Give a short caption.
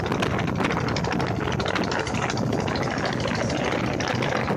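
Motorcycle engine running steadily as the bike rides along a dirt track, with wind rushing over the microphone.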